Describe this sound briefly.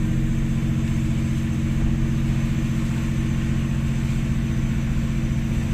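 Steady low drone of a ship's engine heard inside the wheelhouse while under way.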